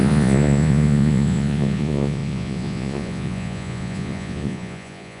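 Tractor engine running with a steady low hum, loud at first and fading away over about five seconds.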